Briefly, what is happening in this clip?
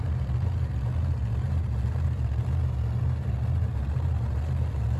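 Monster truck engines idling, a loud, steady, deep rumble with an uneven throb.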